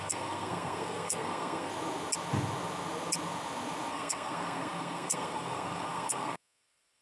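Wristwatch ticking, one sharp tick each second, faint over low room tone. The room tone cuts out near the end while the ticking carries on.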